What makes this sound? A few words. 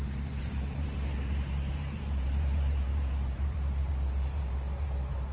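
traffic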